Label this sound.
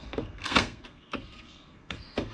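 cordless drill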